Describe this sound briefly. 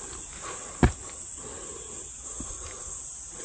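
A steady, high-pitched chorus of summer insects.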